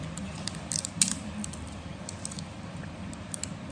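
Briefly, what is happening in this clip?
Scattered small clicks and crinkles of a toddler fiddling with a small piece of plastic, over a low background murmur.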